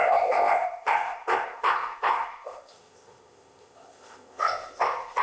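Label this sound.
dog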